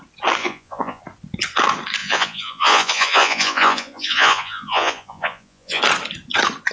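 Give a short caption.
Close-up crunching and chewing of dry block ice coated in matcha powder.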